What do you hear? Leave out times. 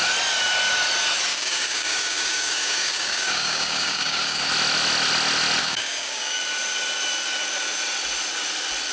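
Rotary hammer drill boring a long masonry bit through a stone and concrete foundation: a steady loud motor whine over rapid hammering, with several short breaks where the hammering drops out.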